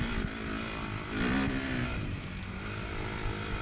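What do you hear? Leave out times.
Enduro dirt bike's engine heard from on board while riding, the revs rising and falling over and over as the throttle is worked, easing off briefly a couple of times.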